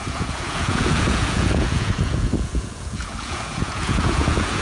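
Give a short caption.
Small waves washing up over a sandy beach.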